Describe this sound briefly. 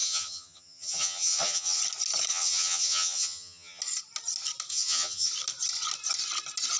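A wire whisk beating thick sweet-martabak batter in a bowl, a fast wet slapping with the wires clicking against the bowl's side. The whisking stops briefly a few times.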